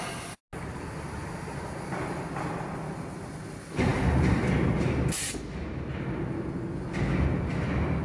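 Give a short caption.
Pot lid polishing machine running, its electric motors giving a steady hiss.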